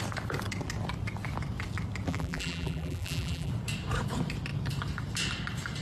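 Rottweiler puppies pawing at a wire pen: faint, irregular clicking and scratching of claws on the metal mesh.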